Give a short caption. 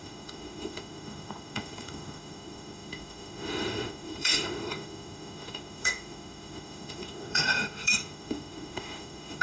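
Fork clinking and scraping on a plate while gathering up rice, with soft chewing and mouth sounds between. Scattered light clicks.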